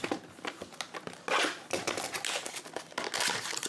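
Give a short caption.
Foil wrapper of a trading-card pack crinkling and being torn open by hand, in a dense run of irregular crackles.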